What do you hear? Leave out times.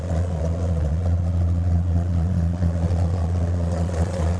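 1967 Pontiac GTO's V8 running at low speed with a steady, deep exhaust note as the car idles and rolls away slowly.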